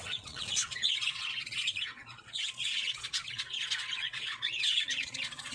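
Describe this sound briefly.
A small flock of budgerigars chattering, warbling and chirping without a break.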